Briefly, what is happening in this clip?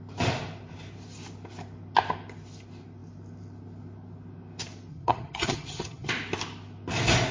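Scattered clicks and light knocks of plastic spice containers being handled in a kitchen: a cap taken off and salt shaken over sliced potatoes in a glass bowl, over a steady low hum.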